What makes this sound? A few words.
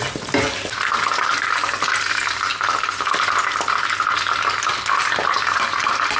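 frying pan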